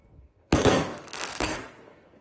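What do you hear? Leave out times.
Weco Blow Out firework battery.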